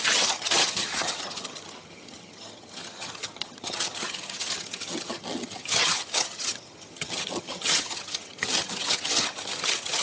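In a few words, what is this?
metal foil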